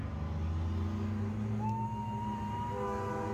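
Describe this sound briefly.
A semi truck's air horn blowing: one blast falls in pitch and dies away just as it begins.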